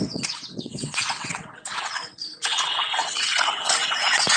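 Bare feet walking through wet grass and into shallow muddy water, with irregular small splashes and squelches, the splashing fuller from about halfway through.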